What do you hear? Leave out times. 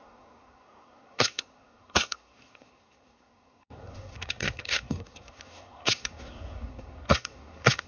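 A string of single shots from an Armorer Works VX0200 gas-blowback airsoft pistol, a Glock 18C copy, each a sharp crack.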